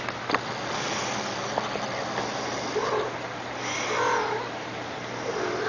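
A cat gives short, soft calls about two and a half seconds in and again about a second later, over a steady hiss, with a few light clicks near the start.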